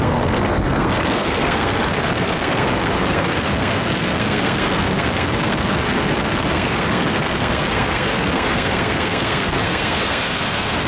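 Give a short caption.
Steady rushing wind and road noise from a vehicle travelling at speed, loud on a phone's microphone.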